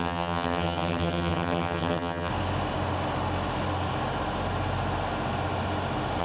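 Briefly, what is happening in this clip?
A trailer-mounted engine generator set running steadily. It makes a constant low drone that does not change.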